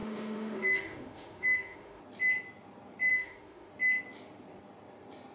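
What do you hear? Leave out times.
Eggs being cracked open, a few sharp knocks of shell against a hard edge, over a steady appliance hum.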